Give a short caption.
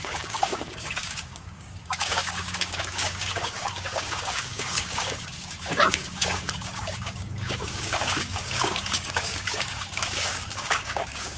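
A pug growling low and steadily while wading through shallow water in a plastic paddling pool, with splashing and trickling from its legs and face in the water.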